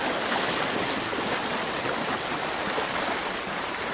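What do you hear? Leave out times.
Floodwater rushing across a street.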